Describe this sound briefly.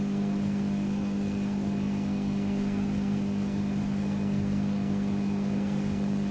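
A faint, steady electrical hum: one constant low tone with its overtones over a light hiss, unchanging throughout.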